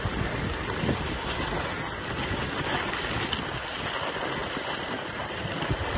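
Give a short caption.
Wind rushing over the microphone of a skier going downhill, with the hiss of skis sliding on freshly groomed corduroy snow.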